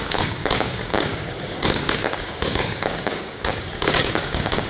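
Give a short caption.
Ground-level fireworks firing at close range.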